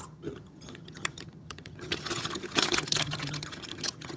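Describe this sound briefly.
Close-miked crunching as a person bites and chews crisp food.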